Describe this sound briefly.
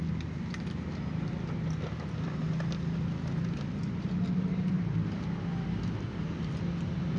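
A steady low rumble, like an engine or traffic, with scattered small clicks of cats crunching dry kibble close by.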